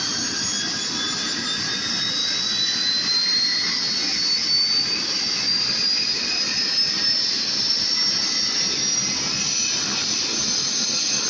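Turbine helicopter on the ground spooling up: a high turbine whine rising steadily in pitch over a constant rushing rumble of engine and turning rotor.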